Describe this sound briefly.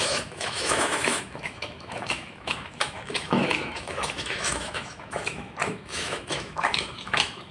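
People slurping and chewing thick, spicy instant ramen noodles: wet sucking slurps and mouth sounds in irregular bursts.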